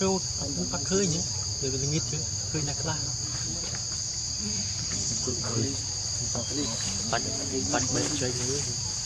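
A steady high insect chorus, with a newborn monkey's short, wavering cries repeated over it.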